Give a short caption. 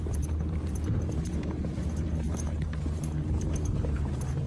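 Footsteps of two people walking on asphalt pavement over a steady low engine hum from traffic.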